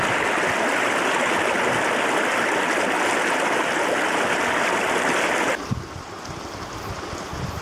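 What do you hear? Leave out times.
Mountain stream rushing over rocks, a steady wash of water.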